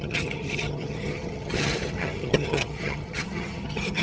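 Cardboard box and paper insert scraping and rustling as they are handled, with one small click about two and a half seconds in, over a steady low hum.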